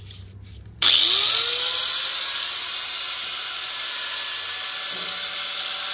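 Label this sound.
angle grinder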